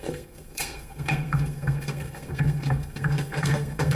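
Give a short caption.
Screwdriver working out the screws of a Geberit concealed cistern's plastic front mounting frame, with scattered clicks and knocks of the tool and the plastic frame being handled.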